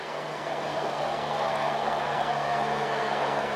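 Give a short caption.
Diesel engines of loaded Mitsubishi Fuso dump trucks pulling up a long incline as they pass, with tyre and road noise.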